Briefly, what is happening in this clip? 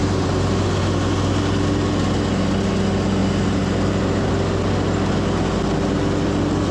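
Stand-on zero-turn lawn mower's engine running steadily at working speed, with an even drone.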